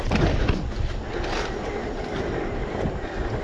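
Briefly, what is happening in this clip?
Electric mountain bike ridden along a dirt trail: the tyres make a continuous rolling rumble, and the bike rattles and knocks over bumps.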